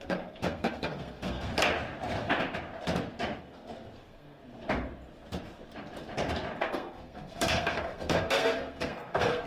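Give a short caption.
Table football (foosball) play: the ball striking the plastic players and table walls and the rods knocking, in sharp, irregular clacks.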